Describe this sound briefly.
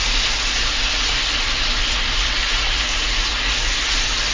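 Bite-size chicken breast pieces frying in oil in a skillet, a steady sizzle.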